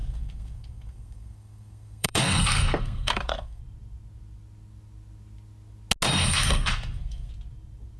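Two single 9x19 pistol shots from a Laugo Arms Alien, about four seconds apart, slow aimed fire. Each is a sharp crack with a long echoing decay, over a steady low hum.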